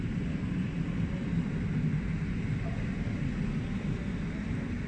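PKP Intercity passenger coaches rolling past, a steady low rumble of wheels on rails.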